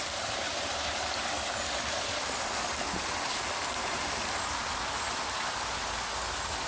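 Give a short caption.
Steady rushing of a small woodland stream, with a few scattered clicks of sticks being handled.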